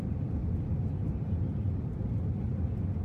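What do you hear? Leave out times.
Loud low roar of an Airbus A320's engines and rushing air heard inside the cabin during the landing rollout.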